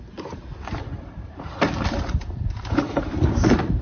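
Plastic spin-mop bucket being handled: its pull handle and wheeled body are moved and tipped, giving scattered plastic clicks and knocks over a low rumble, the loudest about two seconds in.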